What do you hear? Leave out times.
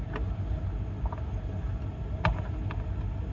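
Scattered light clicks and knocks of an inverter's metal casing being handled and worked apart.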